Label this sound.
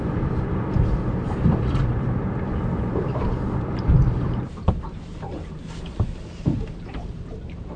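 boat engine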